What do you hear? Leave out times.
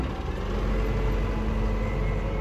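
Caterpillar wheel loader's diesel engine running under load as it works.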